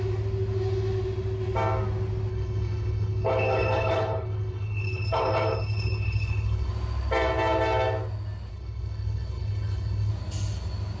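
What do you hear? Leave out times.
Diesel locomotive horn sounding a series of blasts.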